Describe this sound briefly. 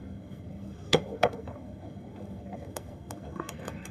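Scissors snipping through plastic bird netting.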